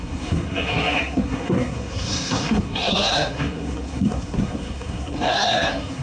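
Sheep bleating: three calls, about half a second in, a longer one around two and a half seconds in, and another near the end, over scattered low knocks.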